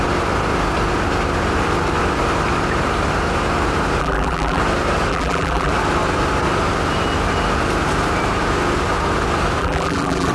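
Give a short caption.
Engines running steadily, a constant drone with an even hum.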